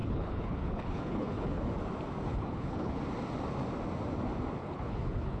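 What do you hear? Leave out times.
Steady wash of surf on a sandstone rock shelf.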